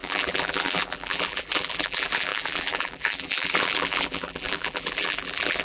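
Metallized anti-static bag crinkling as it is handled by hand: a continuous run of irregular, crisp crackles.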